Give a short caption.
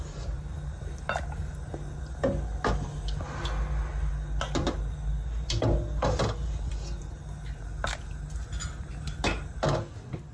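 Scattered clinks and knocks of a metal ladle against a steel pot and a ceramic bowl as dal is served, over a steady low hum.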